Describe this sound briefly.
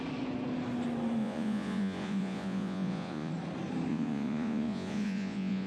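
Sports-racing cars passing at speed one after another, each engine note dropping in pitch as the car goes by. There are about three passes.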